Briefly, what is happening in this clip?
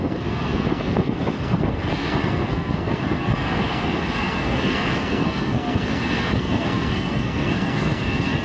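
Boeing C-17 Globemaster III's four Pratt & Whitney F117 turbofans at takeoff power.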